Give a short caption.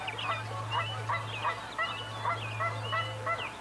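Outdoor bird chorus: many short, overlapping calls, a steady chatter of honking-type calls.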